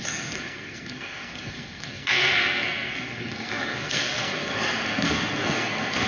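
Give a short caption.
Table tennis balls clicking sharply and irregularly off tables and bats in play at neighbouring tables in a reverberant sports hall.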